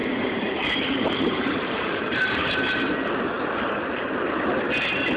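Union Pacific double-stack container freight train rolling past close by: a steady, loud rumble and rattle of well cars on the rails, with a few short high wheel squeals about two seconds in and near the end.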